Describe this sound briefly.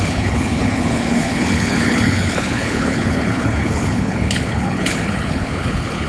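Road traffic: cars passing one after another along a town street, each rising and fading away, over steady outdoor background noise.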